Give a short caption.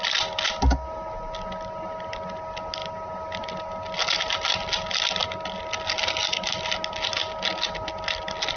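Stickerless Valk 3 speedcube being turned rapidly by hand: fast runs of plastic clicking and clacking as the layers snap round, broken by short pauses.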